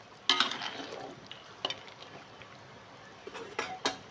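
Metal ladle stirring chicken broth in an aluminium wok, scraping and clinking against the pan a few times, with the loudest knock about half a second in and two more near the end as the ladle comes out, over a steady low hiss.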